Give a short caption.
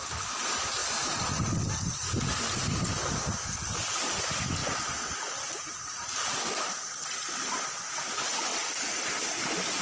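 Small waves lapping on a sandy shore.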